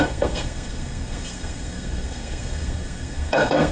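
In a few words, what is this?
bowls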